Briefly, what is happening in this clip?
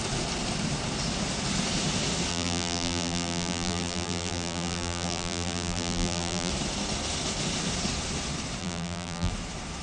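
Automatic rollover car wash running, its rotating brushes scrubbing over a car with a steady machine noise.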